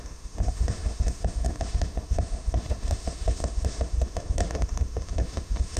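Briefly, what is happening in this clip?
Embroidery needle stabbing in and out of fabric stretched taut on a wooden frame.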